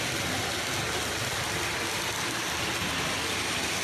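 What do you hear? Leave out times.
Battery-powered Plarail toy train, the Seibu 9000 series, running on blue plastic track: the small motor whirrs and the wheels rattle on the track joints in a steady hum. It runs a little slow, its batteries due for changing.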